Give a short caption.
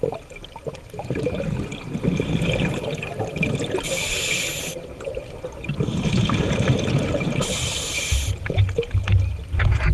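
Scuba diver breathing through an open-circuit regulator.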